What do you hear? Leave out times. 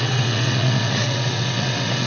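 Electric straight-knife cloth cutting machine running with a steady low buzzing hum as its vertical reciprocating blade cuts through a stack of neoprene sheets.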